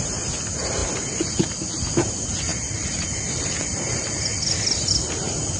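Night insects, crickets among them, chirring in a steady high drone, with a brief pulsed chirp a little after four seconds in. A few soft footsteps sound about one to two seconds in.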